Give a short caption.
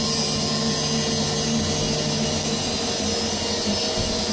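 A power tool cutting pipe outside, heard from indoors as a steady, unbroken whine.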